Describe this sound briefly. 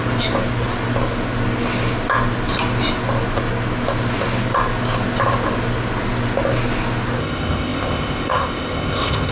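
Kitchen knife tapping and cutting on a wooden cutting board as garlic cloves are trimmed and sliced.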